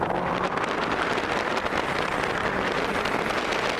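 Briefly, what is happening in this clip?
Holden VE Commodore SS-V's 6.0-litre V8 revving hard under a drift, with tyres squealing and a heavy rush of wind and road noise.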